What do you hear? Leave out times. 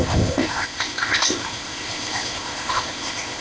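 Large scissors snipping through thin card.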